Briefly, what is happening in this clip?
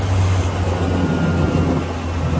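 A 2021 Hammerhead go-kart's engine running under throttle as the kart drives along.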